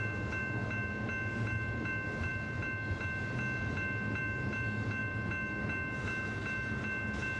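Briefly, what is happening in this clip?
Loaded double-stack intermodal well cars rolling steadily past, a continuous rumble of steel wheels on rail. Several steady high-pitched squealing tones run through it without change.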